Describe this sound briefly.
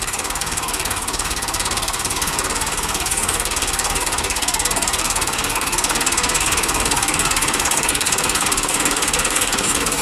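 Farmtrac Powermaxx tractor's diesel engine running steadily under load as it pulls a ridger through the soil.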